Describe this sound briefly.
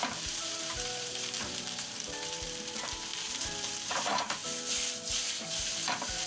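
Sliced potatoes, bacon, sausage and onion sizzling hard in a frying pan over a high gas flame.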